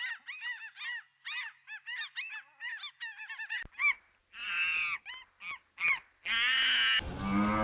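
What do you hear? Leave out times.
A string of animal sounds.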